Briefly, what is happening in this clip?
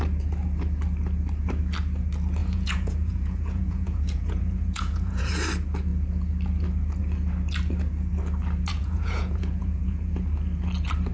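Close-miked chewing and lip smacking of a person eating chicken and stir-fried cauliflower, with many scattered wet clicks and a few louder short smacks. A steady low hum runs underneath.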